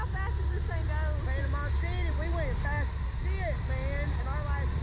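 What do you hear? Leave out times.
Steady low wind rumble buffeting the microphone of the camera on a swinging Slingshot ride capsule, with the two riders' voices laughing and exclaiming over it throughout.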